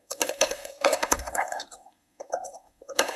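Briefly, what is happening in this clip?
Typing on a computer keyboard.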